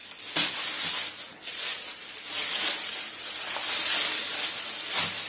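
Thin plastic carry bag crinkling and rustling as ears of sweet corn in their husks are handled and pulled out of it, with a sharper knock about half a second in and another near the end.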